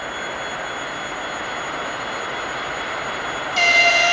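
TEP70 diesel passenger locomotive approaching, its V16 diesel engine and wheels a steady rumble, then a short high-pitched horn blast near the end, lasting under a second.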